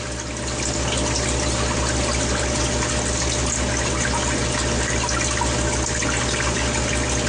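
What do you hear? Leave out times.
Aquarium air pumps and filter running in a heavily aerated goldfish tank: a steady wash of bubbling, splashing water over a low hum, with scattered small pops.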